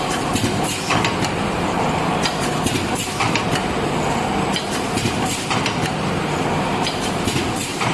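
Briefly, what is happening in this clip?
Paper-plastic blister packaging machine running: a steady hum with frequent clicks and knocks from its sealing press and card-feeding mechanism.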